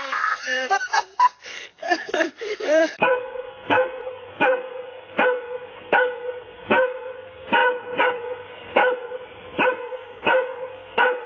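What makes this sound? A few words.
dog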